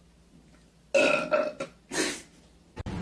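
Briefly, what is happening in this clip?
Young women burping.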